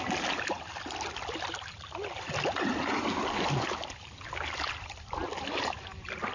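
Shallow seawater sloshing and trickling around the feet of a wading child.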